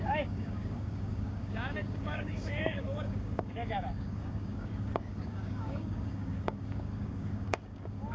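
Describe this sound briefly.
A steady low, engine-like hum with a faint mechanical drone runs throughout.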